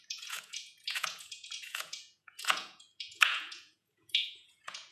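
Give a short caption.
Kitchen knife slicing red chillies on a wooden cutting board.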